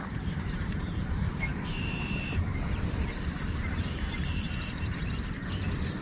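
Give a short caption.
Kayak being paddled across calm water, heard through an action camera's mic as a steady low rumble of wind and handling noise.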